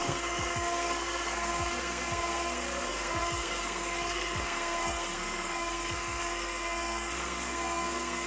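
Electric hand mixer with spiral dough hooks running steadily at one speed, a constant motor whine, kneading flour, milk and yeast into bread dough in a metal rice cooker pot. Irregular low knocks sound under the whine throughout.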